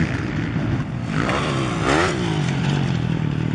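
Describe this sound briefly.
Motocross bike engines racing, revving up and down in pitch.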